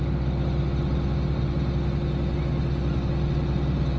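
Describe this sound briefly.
John Deere 8640 four-wheel-drive tractor's six-cylinder diesel engine idling steadily, heard close up from the tractor.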